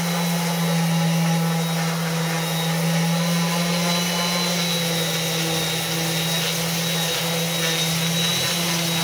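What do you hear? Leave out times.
Electric random orbital sander running steadily against a wooden board, a continuous motor hum with a sanding rasp.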